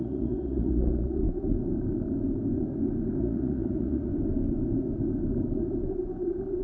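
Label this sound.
road noise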